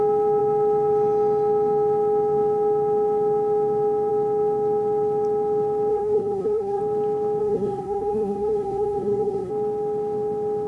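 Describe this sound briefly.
Meditation bowl bell ringing out after a strike.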